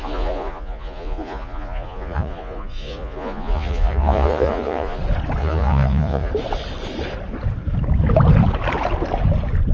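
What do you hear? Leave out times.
Shallow water sloshing and splashing irregularly.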